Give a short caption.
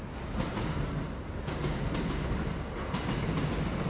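Train passing on nearby tracks.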